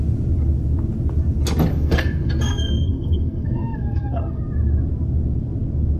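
A cat meows once, a short falling cry, after a few sharp clicks, over a low steady hum.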